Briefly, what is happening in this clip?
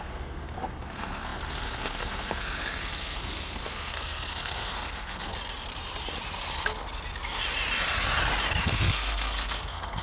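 Tamiya Holiday Buggy radio-controlled electric buggy driving on hard snow: its motor and gears whine in spurts as the throttle is worked.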